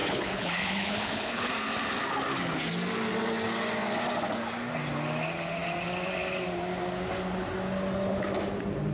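Two drag-racing cars accelerating hard down the strip side by side, engines at high revs, their pitch dropping and climbing again in steps as they shift up through the gears.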